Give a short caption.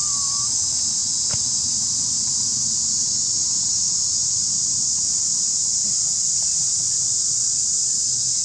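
Steady, high-pitched chorus of insects droning without a break, with a few faint short chirps now and then.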